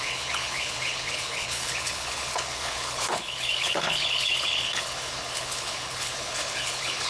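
A wooden fold-over picnic table being flipped into a bench: about four sharp wooden knocks as the tabletop is swung back into the backrest position and settles onto its frame, the loudest about three and a half seconds in. A steady repeated chirping goes on in the background.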